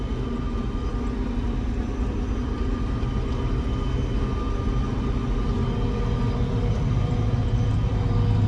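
Self-propelled forage harvester chopping corn for silage with a 10-row head, heard from inside the cab. Its engine and cutting gear make a steady heavy drone with several held whining tones, growing slightly louder toward the end.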